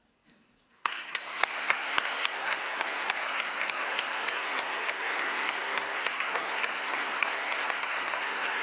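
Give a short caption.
A large hall audience applauding.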